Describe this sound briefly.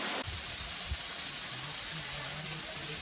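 Waterfall pouring into a rock pool.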